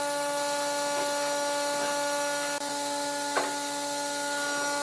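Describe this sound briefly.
Pneumatic nail gun firing brads into wooden chair parts.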